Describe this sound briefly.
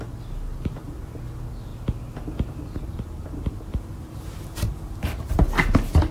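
Stylus tapping and scratching on a tablet's glass screen while handwriting: scattered faint clicks.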